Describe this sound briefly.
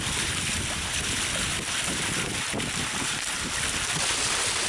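Strong wind buffeting the microphone over water rushing and splashing past the hulls of a Hobie Tiger catamaran sailing fast. The noise is loud and steady.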